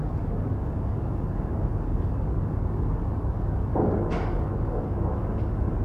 night ambience in Riga, Latvia - night ambience in Riga
sounds from the harbor area at night